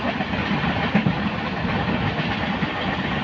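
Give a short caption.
Passenger train running along the track, heard from inside the carriage: a steady rumbling rush with a few sharp clicks from the wheels.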